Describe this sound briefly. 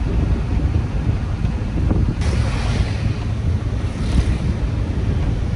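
Road noise inside a moving car on a wet road: a steady low rumble of tyres and wind.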